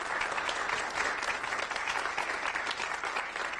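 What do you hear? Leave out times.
Applause from many people clapping.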